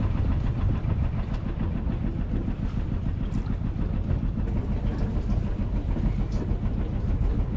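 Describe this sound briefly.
Small sailboat's engine running steadily with a low rumble, a few faint clicks on top.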